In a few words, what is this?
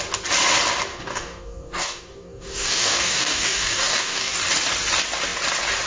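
running water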